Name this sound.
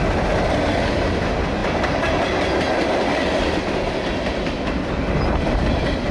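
freight train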